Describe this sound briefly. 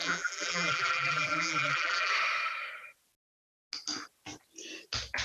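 A man's long, breathy exhale or sigh close to the microphone, faint.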